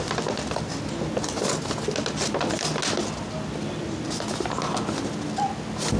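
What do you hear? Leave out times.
Irregular crinkling and rustling of a folded sheet of paper being handled close to the microphone, in quick clusters of sharp crackles with short quieter gaps.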